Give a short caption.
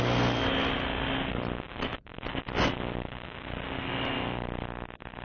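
The motor and propeller of an FPV model plane drone steadily in flight.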